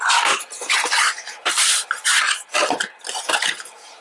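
A black cardboard sleeve being opened and a folded cloth bandana slid out of it: a run of short, dry paper scrapes and rustles, with the last one just before the end.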